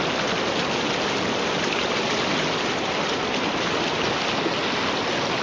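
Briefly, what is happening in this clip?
Fast, shallow river water rushing over a rocky riffle, a steady wash and splash of current.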